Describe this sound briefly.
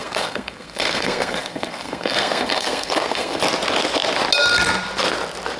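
Clinks and knocks of a metal bowl being handled inside a ceramic planter.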